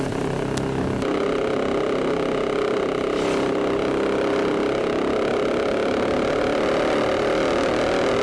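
Yamaha Byson's single-cylinder engine running steadily while the motorcycle cruises, heard from on the bike.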